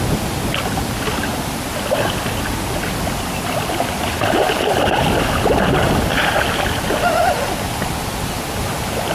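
Hooked wels catfish thrashing and splashing at the water's surface while being played on a spinning rod, with the loudest splashes about four to six seconds in. Faint water lapping underneath throughout.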